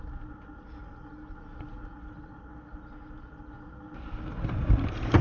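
Steady electric whine of a wearable camera gimbal's motors: several level tones held together, the motor noise that spoils the camera's own sound. About four seconds in, louder rumbling and knocks take over as a mountain bike rolls across a wooden ramp and jumps off it.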